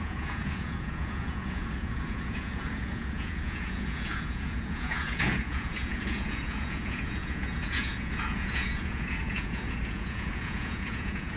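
Passenger coaches of the departing Tezgam express rolling past along the platform: a steady rumble with a few sharp clanks, the loudest about five and a half seconds in.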